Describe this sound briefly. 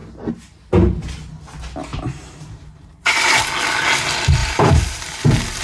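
A few knocks of kitchenware.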